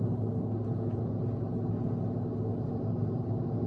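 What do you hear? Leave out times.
A steady low hum with a few held tones in it, a machine running in the room, unchanging throughout.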